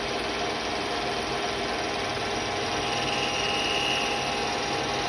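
EMCO lathe running steadily while a parting tool cuts through spinning white Delrin stock to part off a ring. A faint high whine comes in for about a second past the middle.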